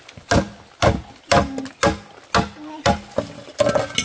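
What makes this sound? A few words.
wood chopping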